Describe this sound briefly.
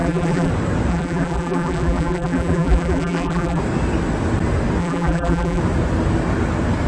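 Indoor shopping mall ambience: a steady low rumble with faint, indistinct voices of people in the background.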